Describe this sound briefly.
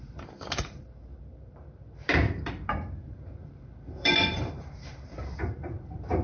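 Steel tools and suspension parts clinking and clanking during work on a Ford Model A pickup's rear leaf spring and shackle.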